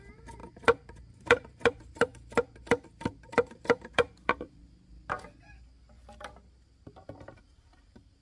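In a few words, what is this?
knocking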